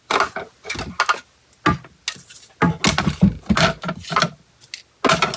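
A run of sharp clicks and knocks of hard objects on a tabletop, as a manual die-cutting machine is set down and craft supplies are moved about. The loudest knock comes about three and a half seconds in.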